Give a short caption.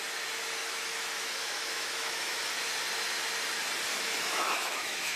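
Dog grooming blower running steadily through its corrugated hose, a continuous rush of air with a faint steady whine, blowing dust off cabinet doors.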